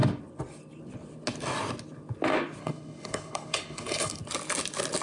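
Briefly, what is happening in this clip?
Cardboard trading-card boxes knocking and being set down on a table.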